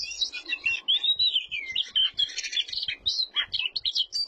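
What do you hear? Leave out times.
Oriental magpie-robin singing loudly.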